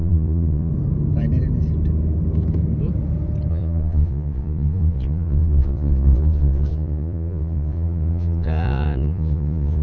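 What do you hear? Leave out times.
Steady low rumble of a car's engine and tyres, heard from inside the cabin while driving along a road.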